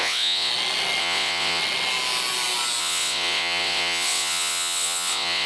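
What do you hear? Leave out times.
Power sander grinding down the sharp face of the steel door-latch catch on the doorpost.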